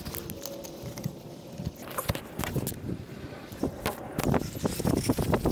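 Handling noise from a camera being carried and swung about, played back at four times normal speed, so it comes out as quick scattered clicks and rustles. The clicks grow much denser over the last second and a half.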